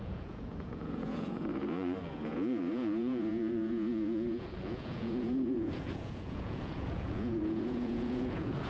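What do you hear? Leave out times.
Two-stroke motocross bike engine heard on board at speed, its pitch rising and falling as the throttle is worked, with brief throttle chops. Wind rushes over the microphone throughout.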